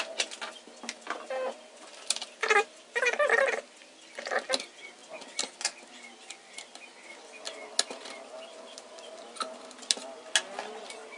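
Hands working inside an open HP desktop PC case, handling RAM modules and drive parts: scattered faint clicks and taps of plastic and metal. A few short rustling, scraping bursts come about two and a half and four and a half seconds in.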